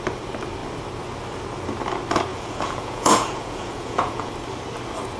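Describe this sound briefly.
Scissors and hands working at the plastic shrink wrap on a cardboard box: scattered sharp snips and clicks.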